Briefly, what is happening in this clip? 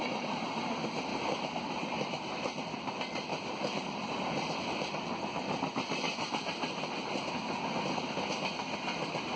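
Rajdhani Express passenger coaches rolling past close by: a loud, steady rush of wheel-on-rail noise with rapid, dense clatter.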